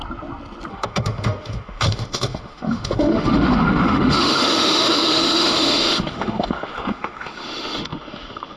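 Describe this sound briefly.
Scuba diver breathing through a regulator underwater.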